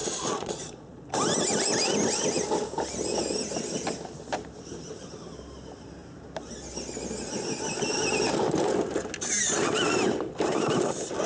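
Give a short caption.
Tamiya Lunchbox RC truck's electric motor and gearbox whining in repeated bursts of throttle as it drives over loose dirt, each burst rising and falling with short quieter gaps between.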